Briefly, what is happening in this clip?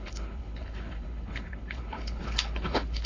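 Scattered light clicks and knocks of hard plastic and metal RC crawler parts being handled as a rear axle's links are worked toward the chassis mounts.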